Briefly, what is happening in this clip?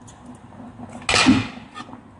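Cookware clattering, most likely the glass pot lid being handled against the pot.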